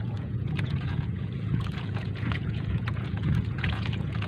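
A boat's engine runs with a steady low hum. Scattered light ticks and drips come from the wet 3-ply net being hauled in by hand over the side.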